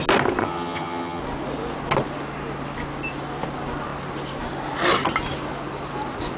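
Cast-iron sewing-machine hand-crank wheel being handled, giving a few sharp knocks and clicks: two close together at the start, one about two seconds in and a softer cluster about five seconds in.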